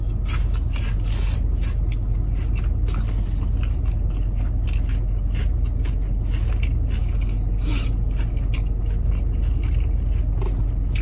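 A person taking a bite of a burger and chewing it with closed mouth, giving soft irregular mouth clicks and crunches. A steady low hum runs underneath.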